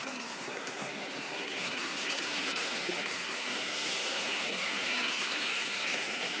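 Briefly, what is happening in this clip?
PKP class EN57 electric multiple unit passing close by, its wheels clicking over rail joints with a high squeal.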